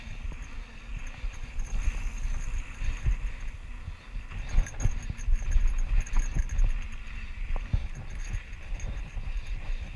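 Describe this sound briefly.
Mountain bike rolling fast over a rough, stony dirt trail: tyre noise and the rattle and knock of the bike over bumps, with wind rumble on the microphone.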